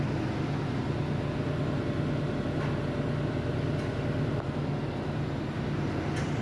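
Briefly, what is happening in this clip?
Loud, steady machinery drone with a deep hum and a few faint constant tones above it, typical of a ship's engine room with diesel machinery running.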